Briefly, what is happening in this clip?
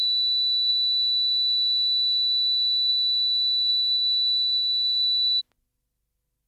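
Loud bars-and-tone test signal from a videotape: one steady, unwavering high-pitched sine tone.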